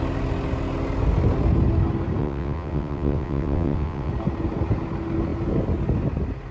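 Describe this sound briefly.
The diesel engine of a Kalmar DCD 200-12 LB 20-tonne forklift idling steadily.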